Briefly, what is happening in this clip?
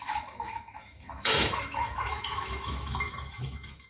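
Water running from a kitchen tap into a glass.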